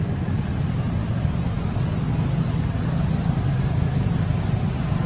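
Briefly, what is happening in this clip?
Steady low rumble of a running motor-vehicle engine.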